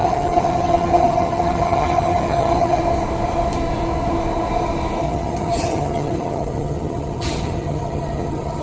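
Delhi Metro Magenta Line train running on an elevated track, heard from inside the carriage: a steady rumble with a motor whine that drifts slightly lower in pitch. Two brief clicks come near the middle and later in the stretch.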